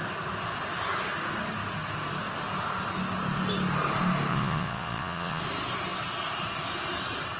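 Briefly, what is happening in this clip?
Steady roar of a street-stall gas wok burner, mixed with street traffic, with a few light clicks of metal utensils.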